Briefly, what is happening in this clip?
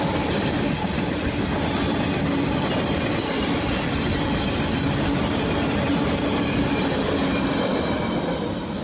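Freight train of tank cars and boxcars rolling past at close range, its wheels running steadily on the rails.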